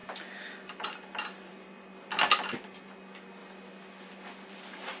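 Several light clinks and knocks of painting tools against hard containers, the loudest cluster of knocks about halfway through, over a steady low hum.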